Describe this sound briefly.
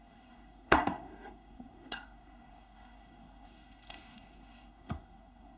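Glass tableware set down on a hard tabletop.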